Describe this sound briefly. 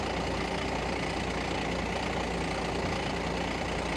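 Mobile crane's diesel engine running steadily at a constant, unchanging level.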